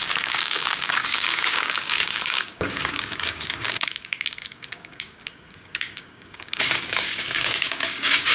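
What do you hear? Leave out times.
Plastic snack packaging crinkling as it is handled. The crinkling comes in bursts.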